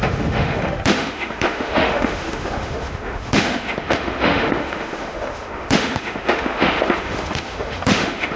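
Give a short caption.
A 50 mm salute firework cake firing shot after shot.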